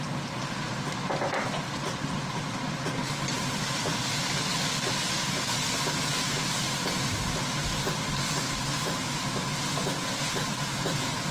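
Fish cutlets frying in hot oil: a steady sizzle with scattered small pops.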